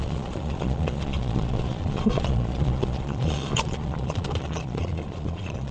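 Low road and tyre rumble from a Tesla Model X on a wet road, heard inside the cabin, with scattered light ticks and a sharper click about two seconds in.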